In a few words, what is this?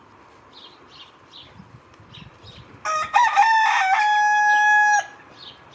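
rooster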